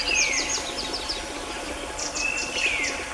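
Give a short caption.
Forest birdsong.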